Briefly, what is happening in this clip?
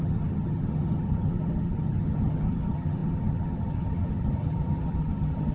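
Car driving along a highway: steady low rumble of tyres on the road, with a faint steady whine.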